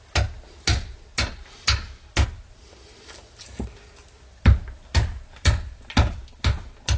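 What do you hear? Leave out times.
Stone axe chopping pine fatwood (Kienspan) splinters on a wooden chopping block.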